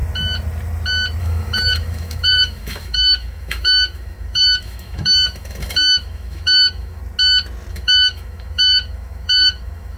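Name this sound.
warning buzzer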